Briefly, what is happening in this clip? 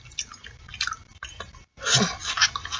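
Close-up eating of a boiled artichoke leaf: teeth scraping the flesh off the leaf and chewing, with small wet clicks and lip smacks.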